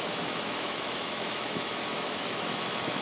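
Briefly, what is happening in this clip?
2-ton Carrier Performance Series central air conditioner's outdoor condenser running: a steady rush of air from the condenser fan over a low hum.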